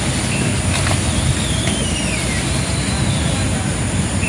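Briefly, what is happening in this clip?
Outdoor ambience: a steady low rumble with faint, scattered high chirps and a short falling trill, plus a few clicks.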